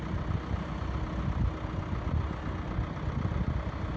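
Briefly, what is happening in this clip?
Deutz-Fahr Agrotron 6160 tractor's six-cylinder diesel engine running steadily under load while pulling a reversible plough through the soil, as the tractor draws away.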